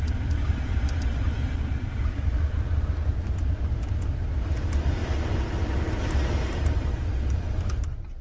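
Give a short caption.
Audi A4's climate-control blower fan blowing air over a steady low engine-idle rumble in the cabin.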